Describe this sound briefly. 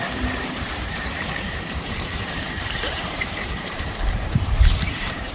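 Tropical insects droning steadily in a high pitch.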